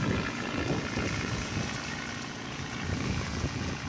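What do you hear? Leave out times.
Steady drone of a distant passing engine.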